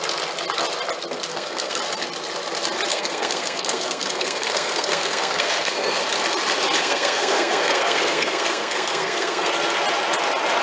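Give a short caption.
N gauge model trains running on the layout's track: a steady whirring rattle of small wheels and motor, with fine rapid clicking throughout.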